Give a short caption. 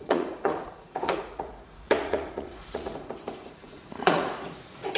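Sharp metallic clinks and knocks of an adjustable wrench on a rifle's threaded flash hider as it is cranked about 20 degrees past hand tight.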